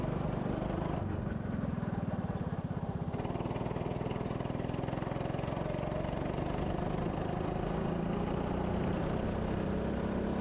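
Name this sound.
go-kart engine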